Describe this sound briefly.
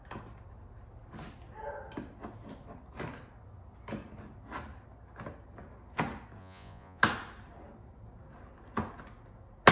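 Plastic clips of a Range Rover L405 rear bumper trim piece snapping and cracking as a trim panel tool pries the piece off: a string of sharp, irregular snaps, terrifying sounding.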